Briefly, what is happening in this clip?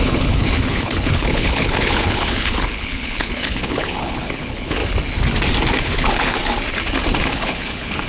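Mountain bike riding fast down a rocky gravel trail: tyres crunching over loose stones, with irregular knocks and rattles from the bike, and wind buffeting the chin-mounted camera's microphone as a low rumble.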